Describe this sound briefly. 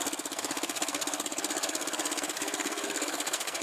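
12.5 Craftsman engine on a Murray riding mower running loud and steady with fast, even firing pulses as the mower drives across grass.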